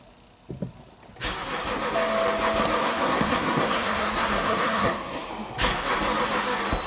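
Starter motor cranking the 2009 BMW 328i's inline-six engine, which turns over but never fires: a crank no-start. Cranking begins about a second in, drops away briefly past the middle, then picks up again.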